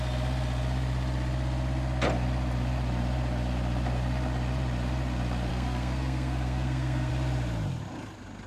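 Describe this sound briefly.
Hitachi CG25D crawler carrier's diesel engine running steadily.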